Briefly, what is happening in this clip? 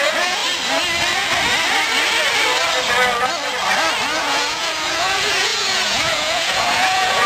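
Several radio-controlled off-road buggies running laps on a dirt track, their motors whining up and down in pitch as they speed up and slow through the turns, with voices mixed in.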